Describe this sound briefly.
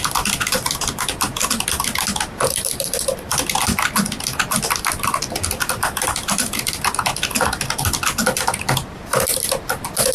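Typing on a Razer DeathStalker V2 Pro keyboard with low-profile linear optical switches. Short groups of key presses come first.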